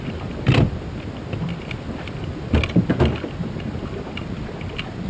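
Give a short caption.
Sharp knocks and metallic clatter on the deck of a small aluminum fishing boat.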